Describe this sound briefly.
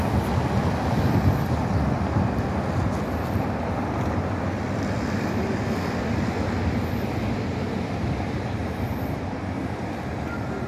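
City street ambience.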